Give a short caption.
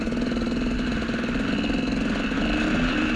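2001 KTM 200 EXC single-cylinder two-stroke engine revving up and down with the throttle while riding a dirt trail. Its pitch wavers constantly and drops back several times.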